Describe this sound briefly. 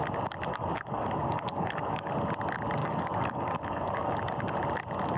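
Sur-Ron X electric dirt bike pulling away.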